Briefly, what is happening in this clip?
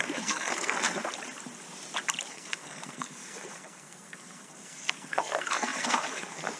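Kayak paddle strokes splashing and dripping in river water, coming in spells of several strokes with quieter stretches of gliding in between.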